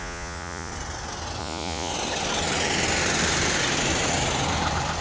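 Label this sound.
model train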